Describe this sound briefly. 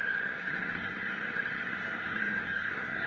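BMW R1150GS motorcycle's flat-twin (boxer) engine running loudly at a steady cruising speed, with a strong steady high whine over the engine note.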